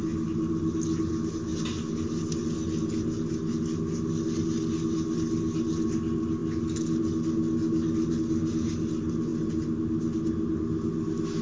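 A steady low mechanical hum from a running machine, with a few faint light ticks over it.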